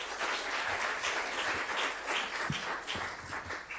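Audience applauding, with one low thump about two-thirds of the way through.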